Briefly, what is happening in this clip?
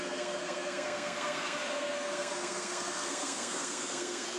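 Frecciarossa high-speed electric train running past along the platform.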